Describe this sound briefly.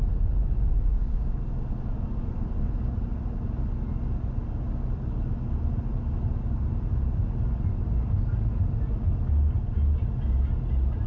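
Car driving: a steady low rumble of engine and road noise.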